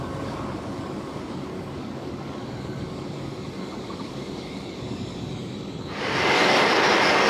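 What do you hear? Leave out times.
Train running through a station.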